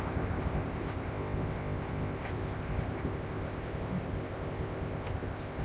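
Jumbo Ferry car ferry's engines and propellers working as it berths alongside the quay, a steady low rumble with a faint constant hum over churning water.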